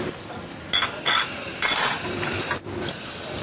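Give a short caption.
Spoons and cutlery clinking against bowls and plates as people eat breakfast.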